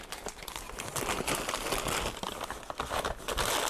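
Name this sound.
paper bag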